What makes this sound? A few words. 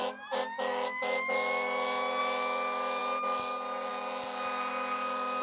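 siren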